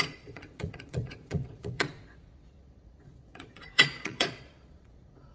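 Metal clicks and clanks of a wrench working the clamp screws of a lathe's quick-change toolpost while a cutting tool is set. A quick run of sharp clicks with a faint ring comes first, then a short pause, then a few louder clanks about four seconds in.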